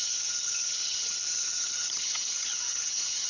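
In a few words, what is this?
hiss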